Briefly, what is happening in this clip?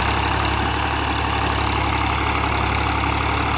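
Fiat 480 tractor's three-cylinder diesel engine running steadily under load as it pulls a three-bottom plough through the soil.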